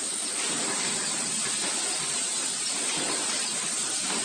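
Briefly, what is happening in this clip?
Steel drum production-line machinery running: a dense, steady hiss of factory noise with scattered clicks.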